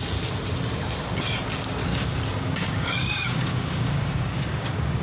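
Egg and burger patty sizzling on a flat steel griddle while a metal spatula scrapes and taps the hot plate, with sharp taps about one and two and a half seconds in. Just after the second tap comes a short high-pitched squawk-like call.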